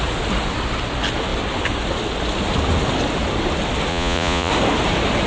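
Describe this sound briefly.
Sea surf washing onto the shore.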